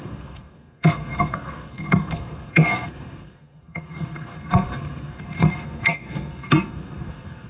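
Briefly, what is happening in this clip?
Large kitchen knife chopping fresh herbs on a marble cutting board: sharp knocks of the blade on the stone, in quick runs of several strokes with short pauses between.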